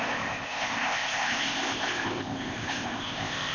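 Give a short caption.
Align T-REX 800 radio-controlled helicopter flying, its spinning rotors making a steady whirr whose pitch rises and falls several times as it passes back and forth.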